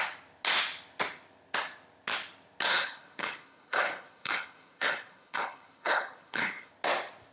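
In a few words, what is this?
hand clap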